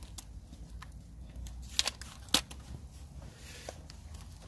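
Small wood campfire crackling, with irregular sharp pops from the burning sticks; the loudest two come about two seconds in, half a second apart.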